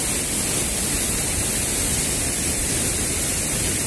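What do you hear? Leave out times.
Steady rush of running water from the waterfall and its stream, even and unbroken.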